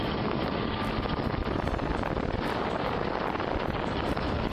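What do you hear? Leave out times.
Car driving on a dirt road, heard from inside the cabin: a steady rumble and hiss of engine and tyres.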